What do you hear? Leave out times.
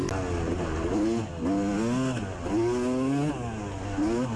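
Yamaha YZ250 two-stroke dirt bike engine heard from on the bike, revving up and down quickly as the throttle is worked.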